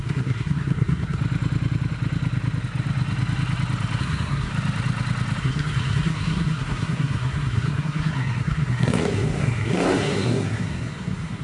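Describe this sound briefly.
A 2016 Triumph Thruxton R's 1200cc liquid-cooled parallel-twin engine, just started, idling steadily.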